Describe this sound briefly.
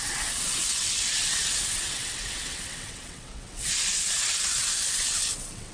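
Nitrile-gloved hands rubbing and sliding over a cardboard iPhone 12 box: several stretches of rustling.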